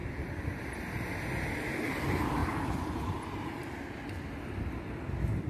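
Wind rumbling on the microphone over steady city-street traffic noise, with a broad swell about one and a half seconds in, such as a vehicle passing.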